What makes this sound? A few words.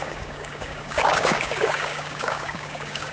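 water waves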